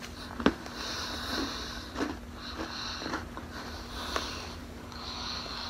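A person chewing a bite of a Twix caramel cookie bar with the mouth closed: faint crunches and clicks, the sharpest just under a second in, between slow breaths through the nose.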